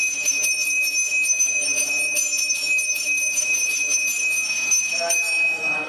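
Puja hand bell (ghanta) rung rapidly and without pause, giving one bright, high, sustained ring with quick strokes through it.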